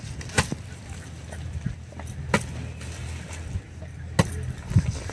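A kodal, a short-handled digging hoe, chopping into damp soil while digging up taro: three sharp strikes about two seconds apart, with lighter knocks between them.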